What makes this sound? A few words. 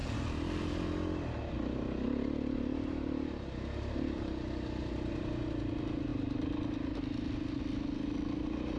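dirt bike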